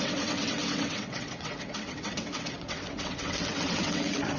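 Industrial single-needle lockstitch sewing machine running as it sews through fabric, a steady hum with rapid needle strokes that starts abruptly. A sharp clack near the end.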